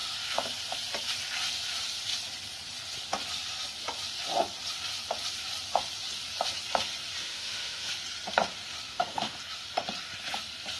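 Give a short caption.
Ground beef sizzling in a hot pot while a wooden spatula breaks it up and stirs it, knocking against the pot every so often, sometimes several times in quick succession.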